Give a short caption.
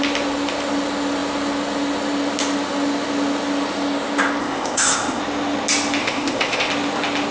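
TIG welding arc humming steadily at one pitch.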